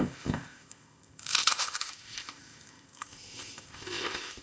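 A person bites into something crunchy, one loud crunch lasting about half a second, about one and a half seconds in, then chews quietly with a few faint clicks. The food is smoked herring cale pâté being tasted.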